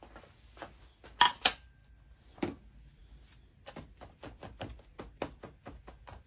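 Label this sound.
casting pattern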